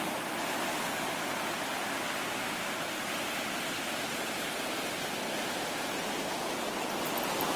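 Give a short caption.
Ocean surf breaking and washing up the beach.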